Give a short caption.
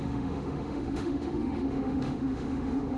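Elevator car doors sliding open onto a subway platform level, letting in a steady low rumble and hum.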